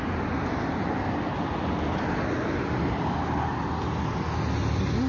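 Steady road traffic noise from cars passing on a multi-lane city street. A short rising tone comes in a little after five seconds and is the loudest moment.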